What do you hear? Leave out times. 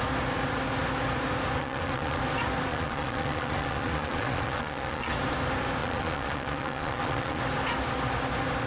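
Putzmeister trailer concrete pump running steadily while pumping concrete, its engine holding a steady pitch.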